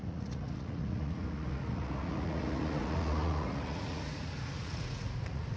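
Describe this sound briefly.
A motor vehicle's engine running, a steady low hum with no break.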